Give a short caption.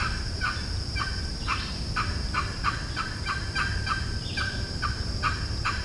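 A walnut-over-chestnut turkey box call run from about 50 yards away, making hen-turkey yelps.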